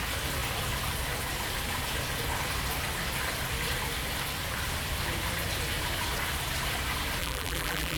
碧雲寺竹林生態池, Hsiao Liouciou Island - Water sound
Water sound
Zoom H2n MS +XY
1 November 2014, ~15:00